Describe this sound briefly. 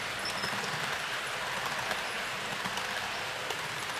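HO-scale model train running past on a curved track: the EF58 electric locomotive's motor and the metal wheels of a string of model parcel cars make a steady rushing noise with faint clicks.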